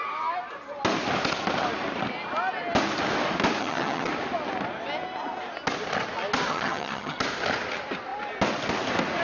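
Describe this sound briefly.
Aerial fireworks going off in a rapid, near-continuous string of sharp bangs and crackles, with a couple of brief lulls late on.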